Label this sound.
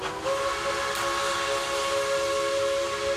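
steam whistle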